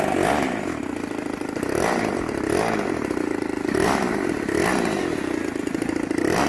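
Small nose-mounted model-airplane engine running on an RC plane as it taxis, a steady buzzing drone with short louder surges every second or so.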